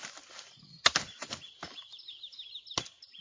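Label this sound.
sugarcane chopping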